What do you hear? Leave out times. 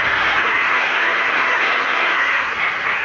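A large flock of ducks calling: many overlapping quacks and honk-like calls.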